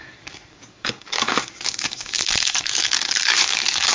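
A trading card pack wrapper being torn open and crinkled by hand. The crackling starts about a second in and grows louder.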